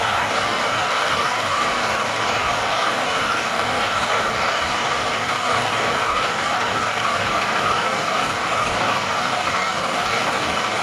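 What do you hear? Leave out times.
Hydraulic vibratory hammer clamped to a 1650 mm steel casing, running steadily as it vibrates the casing down into the ground. A continuous mechanical rattle and hum that holds at one level throughout.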